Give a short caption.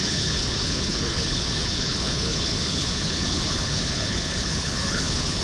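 Steady in-flight noise inside the cargo hold of a C-17 transport jet: a loud, even rush of engines and airflow, heaviest in the low end, with a faint steady high whine over it.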